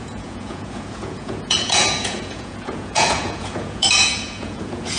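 Kitchen utensils clinking against a dish while a cuttlefish salad is mixed: about five sharp, ringing clinks at uneven intervals, two of them close together a little under two seconds in.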